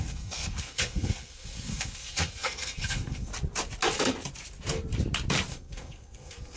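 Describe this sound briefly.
A garden hoe digging and turning soil mixed with organic waste in an old bathtub.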